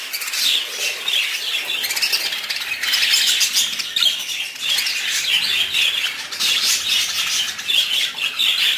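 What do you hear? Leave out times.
A flock of budgerigars chattering, a dense stream of chirps and warbles with no break, broken by a few short low thumps.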